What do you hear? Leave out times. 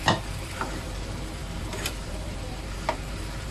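Wooden spatula stirring and tossing vegetables in a hot frying pan over a steady sizzle, with several sharp, irregular knocks of the spatula against the pan.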